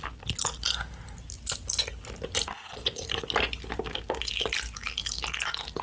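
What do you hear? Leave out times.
Close-up chewing of chewy rice cakes in a thick spicy sauce: a steady stream of wet, sticky mouth clicks and smacks, with now and then a light clack of wooden chopsticks in the container.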